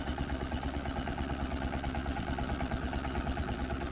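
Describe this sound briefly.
A small stationary engine runs steadily, driving a corn puff extruder by belt as corn is fed in to make puffed corn sticks.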